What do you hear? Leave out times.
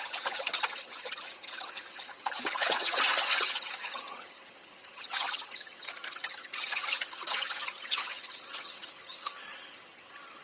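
Water trickling and splashing.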